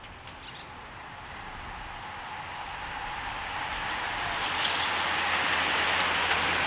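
A large pack of racing road bikes approaching and sweeping past close by: a rushing whoosh of tyres on asphalt and moving air that grows steadily louder, peaking near the end.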